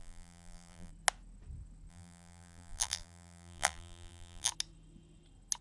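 Computer mouse button clicking: single clicks and quick double clicks, about eight in all, over a faint steady hum. A soft low thump comes just as the sound begins.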